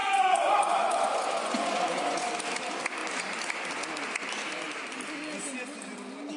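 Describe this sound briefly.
Table tennis rallies: the ball clicking back and forth between rackets and table in quick runs of sharp ticks, echoing in a large hall.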